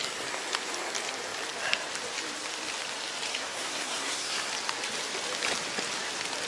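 Rain pattering: scattered, irregular drop ticks over a steady hiss.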